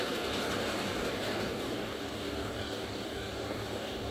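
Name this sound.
tractor engine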